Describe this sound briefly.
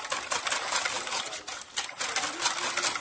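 Wire whisk beating a thin yogurt mixture in a bowl: rapid, even strokes of the wires clicking and sloshing against the bowl.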